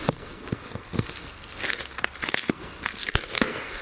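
Plastic and paper crinkling and tearing: the packing-list pouch on a cardboard parts box is torn open and the invoice pulled out, with irregular sharp crackles throughout.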